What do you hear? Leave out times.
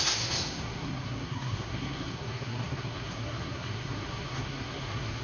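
Steady low hum of workshop machinery.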